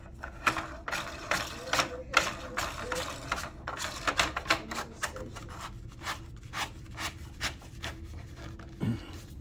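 Plastic mounting nut being screwed up the threaded plastic housing of a pop-up power outlet: a run of irregular clicks and rasps of plastic threads, several a second, thinning out over the last few seconds.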